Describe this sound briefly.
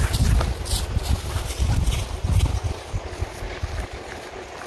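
Long-handled grass slashers swishing and chopping through short grass in irregular strokes.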